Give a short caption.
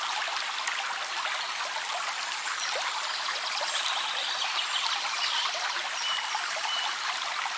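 Shallow stream running steadily over a pebbly riffle, a continuous gentle rippling of water.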